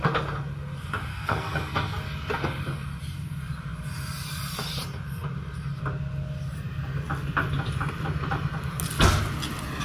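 Kobelco hydraulic excavator working: its diesel engine runs steadily under load while the boom and bucket move, with scattered metallic clanks and knocks. A loud thump about eight and a half seconds in, with a second, smaller one a couple of seconds later.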